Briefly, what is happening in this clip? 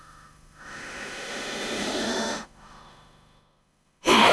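Cobra hissing.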